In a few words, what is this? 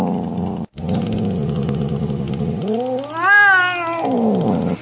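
cat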